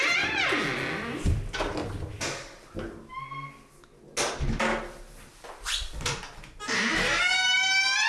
Fundação Serralves, Museu, Porto, Portugal - Architectural art installation
Moving through an art installation erected from many old doors by Polish artist Monika Sosnowska (* 1976)
Área Metropolitana do Porto, Norte, Portugal, 24 March 2015